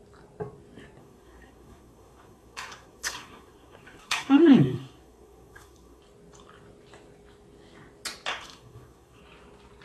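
Close-up mouth sounds of someone eating: scattered wet lip smacks and clicks as she licks her fingers, with one short vocal sound falling in pitch about halfway through.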